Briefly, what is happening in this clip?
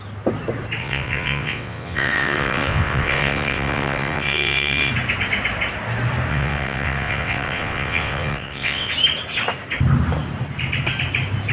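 Birds chirping in short scattered calls, with occasional sharp clicks and a low background rumble.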